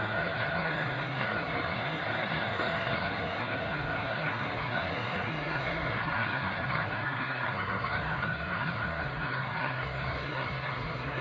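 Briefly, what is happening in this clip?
Shantui SD13 crawler bulldozer's diesel engine running steadily under load as the blade pushes a heap of soil, with a steady high whine over the engine noise.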